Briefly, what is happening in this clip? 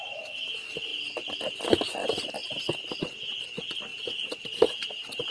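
Insects chirping in a steady, fast-pulsing trill, with irregular light taps and knocks over it from a newborn piglet's trotters on a wooden board as it is handled.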